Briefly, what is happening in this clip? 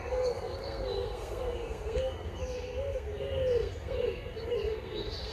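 Several birds singing outdoors. High, rapid trills recur a few times over runs of low, repeated call notes, with a steady low rumble underneath.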